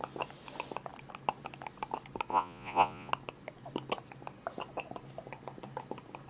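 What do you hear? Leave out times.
Mouth sounds made right at a microphone.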